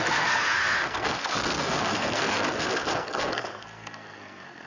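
Motorcycle crash on a race track: a loud rushing, scraping noise as the bike and onboard camera go off into the grass, dying down about three and a half seconds in to a quieter low hum.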